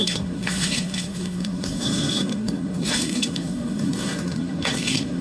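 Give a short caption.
Dried peanuts rattling and clicking as hands stir and scoop them on a metal baking tray, with a faint steady hum behind.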